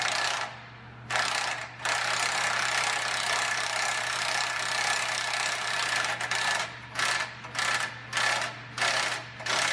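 Cordless impact wrench running exhaust bolts into a truck's Y-pipe and catalytic-converter flanges: two short runs, one long run of about four seconds, then a string of about eight quick trigger bursts as the bolts are snugged down.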